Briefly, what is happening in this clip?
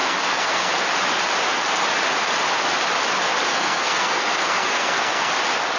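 Steady rain falling on pavement and roofs.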